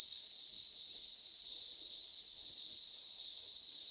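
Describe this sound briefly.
Steady, high-pitched insect chorus that does not rise, fall or break; no koala calls are heard.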